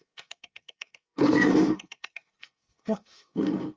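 A Tibetan mastiff giving one loud, deep, rough roar about one and a half seconds in, with a lion-like sound. It gives two shorter roaring barks near the end. A quick run of small ticks comes before the first roar.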